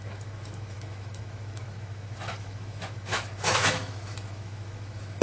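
A few brief rustling handling noises, then a short, louder metallic clatter near the end as a steel plate is set over a glass bowl as a lid; a low steady hum runs underneath.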